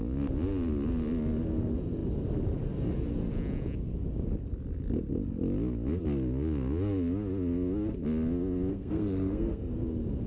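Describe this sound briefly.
2015 Yamaha YZ250F 250 cc four-stroke single-cylinder motocross engine, through a full FMF titanium exhaust, revving up and dropping back again and again as it accelerates and shifts. It is heard from the rider's helmet camera.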